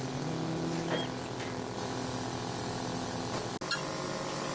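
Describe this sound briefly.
Engines of heavy construction machinery (crawler cranes, truck and excavator) running steadily.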